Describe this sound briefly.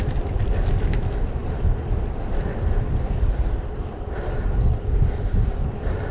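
Wind buffeting the microphone of a camera on a moving bicycle, over a steady low rumble of the tyres rolling on asphalt.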